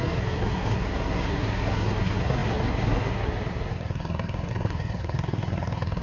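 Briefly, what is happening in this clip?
Old garden tractor engine running steadily while the tractor tows a lawn roller across grass.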